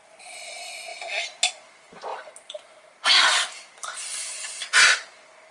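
A woman sipping beer, then two loud, short, breathy exhalations about a second and a half apart: the satisfied "haa" after a drink. A faint steady hum runs underneath.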